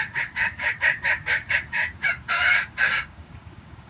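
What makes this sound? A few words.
junglefowl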